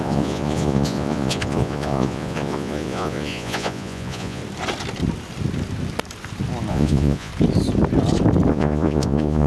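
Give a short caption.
Wind buffeting the microphone in a heavy low rumble, over the light clacks and taps of split spruce shakes being handled and set in place on a roof by hand.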